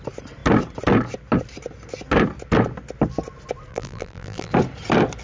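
Stone pestle pounding garlic cloves on a round wooden chopping board to crush them: about ten sharp knocks in groups of two or three, with short pauses between groups.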